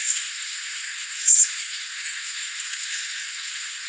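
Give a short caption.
Dark-eyed juncos foraging and giving short high chip calls.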